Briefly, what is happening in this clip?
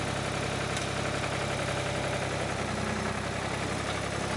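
Small farm tractor's engine running steadily while it works a front loader, its speed shifting a few times.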